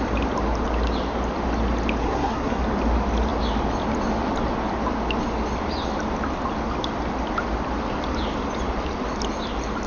At this point, beneath the road there is a stream flowing during the wet season. Stressed cars and busy people passing by over, only rats & birds take the time to rest on the peaceful chants of the water going down to the sea.